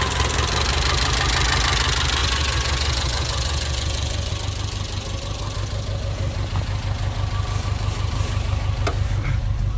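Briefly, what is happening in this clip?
Citroën CX GTi Turbo 2's turbocharged 2.5-litre four-cylinder petrol engine idling steadily with its bonnet open.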